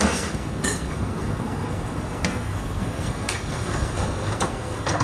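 A spatula knocking and scraping in a metal frying pan of noodles, a few separate clicks and clinks over a steady low rumble.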